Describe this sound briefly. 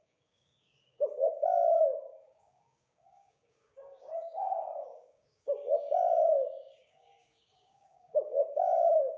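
Spotted dove (tekukur) cooing.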